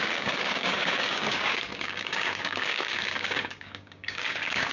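Shiny foil blind-bag packets crinkling and rustling as hands rummage through a box of them and lift one out, with a brief pause about four seconds in.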